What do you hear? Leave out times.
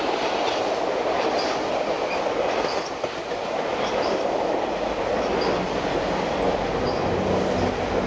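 GO Transit bilevel commuter train passing close below, its wheels rumbling and clicking over the rail joints.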